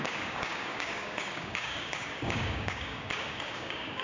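Table tennis balls clicking on tables and bats, an irregular run of sharp taps from play around the hall, with a heavier low thud about two and a half seconds in.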